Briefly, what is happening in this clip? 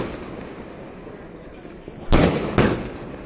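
A 240-shot aerial firework cake firing.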